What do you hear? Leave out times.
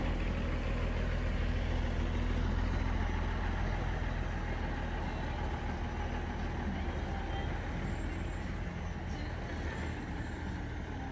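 ERF E10 lorry tractor unit's Cummins 290 diesel engine running as the truck pulls slowly past and away.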